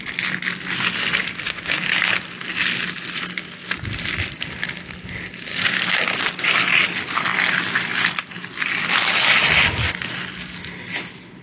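Clear plastic shrink wrap being torn and peeled off a Blu-ray case, crinkling irregularly, then dying away near the end.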